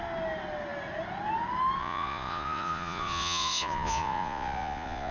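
A siren wailing slowly: its pitch falls, rises once and falls again in long glides, with a short hiss about three seconds in.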